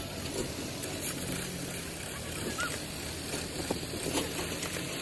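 Mahindra diesel tractor engine running steadily at low speed.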